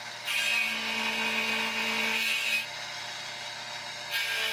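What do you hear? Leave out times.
Excello milling machine's end mill cutting rectangular tubing, loud and ringing in three surges with a steady motor hum beneath.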